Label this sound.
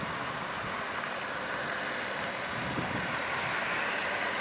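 road traffic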